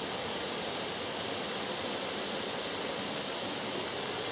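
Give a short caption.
A small forest mountain brook flowing, a steady rushing of water.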